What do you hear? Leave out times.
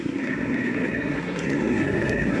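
LGB side-rod diesel model locomotive running with its train, giving a steady engine-like hum with several pitched tones.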